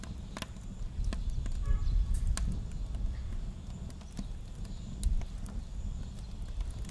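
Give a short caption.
Wood fire burning in a BondStove Mini smokeless fire-pit stove: irregular sharp crackles and pops from the logs over a steady low rumble.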